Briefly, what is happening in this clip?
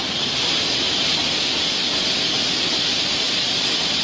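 Steady hissing, rushing machine noise of a running PET bottle juice filling line, with its rotary star wheels and filler turning.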